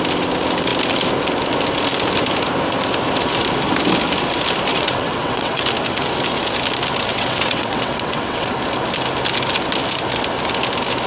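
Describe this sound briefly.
Inside a BMW 320d's cabin on a wet road in the rain: raindrops hitting the windscreen and roof over tyre hiss and the hum of its four-cylinder diesel, growing louder as the car picks up speed.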